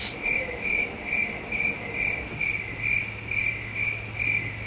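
A cricket chirping at an even pace, a little over two chirps a second, stopping abruptly near the end.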